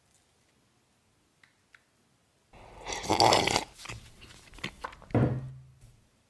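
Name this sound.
eating and drinking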